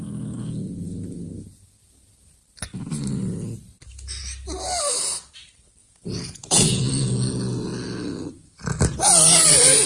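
Mother cat growling at a foster kitten in several long low rumbles with short pauses between them, warning it off. A wavering higher cry rises over the growl around five seconds, and near the end comes the loudest part, a hiss with a yowl as she turns on the kitten.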